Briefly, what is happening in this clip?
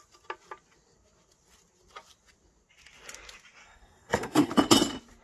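Irregular clicks, knocks and rustling from handling and movement close to the microphone.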